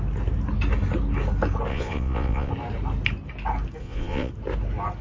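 Close-up wet chewing and lip-smacking of a person eating rice by hand: a run of small irregular clicks and squelches.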